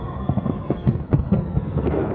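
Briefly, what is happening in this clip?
Large fireworks display.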